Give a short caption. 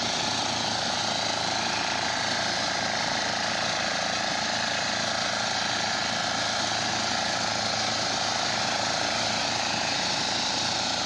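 Walk-behind power reaper running steadily under load, its small engine and reciprocating cutter bar cutting through tall standing crop.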